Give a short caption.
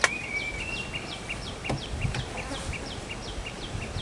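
Wild birds calling over and over in short downward chirps.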